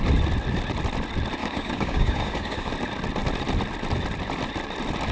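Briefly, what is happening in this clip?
Onboard sound of a small 4x4 electric RC car driving: a whining motor and gears over a steady rushing noise, the whine rising and falling in pitch with the throttle.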